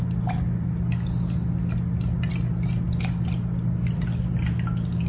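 Lobster tail meat being dunked in a jar of lemon butter sauce: small wet squishes, drips and clicks, over a steady low hum.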